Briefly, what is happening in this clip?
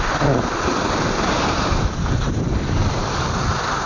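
Dynastar skis carving and scraping over packed snow in linked turns.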